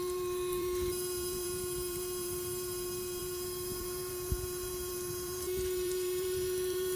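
Small electric water pump in an RC fire truck running with a steady, high hum, stepping up slightly in level about halfway through.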